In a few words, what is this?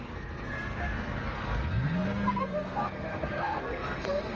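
car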